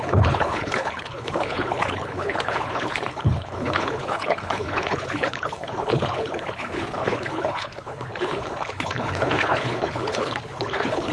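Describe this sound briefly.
Steady patter of rain and dripping water on and around a plastic Lifetime kayak as it moves on the river, with a few louder knocks or splashes against the hull now and then.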